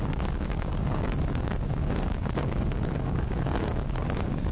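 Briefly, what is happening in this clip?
Loud, steady wind buffeting the camera microphone on a moving boat at sea, a low rumbling rush with no let-up.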